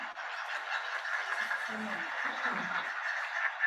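Steady rushing wind noise over a microphone, heard through a call or sound system, with faint voices under it; it cuts off suddenly at the end.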